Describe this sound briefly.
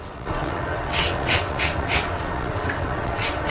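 Slim Twist double-edge safety razor scraping through lathered stubble on the cheek.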